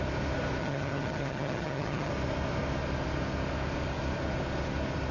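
Mercedes-AMG GT S drifting: a steady engine drone with hiss as the rear tyres spin, holding an even level throughout.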